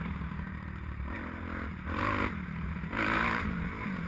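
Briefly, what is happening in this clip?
Kawasaki KX250F motocross bike engine revving up and down as the bike is ridden hard round a dirt track, picked up by a helmet-mounted camera.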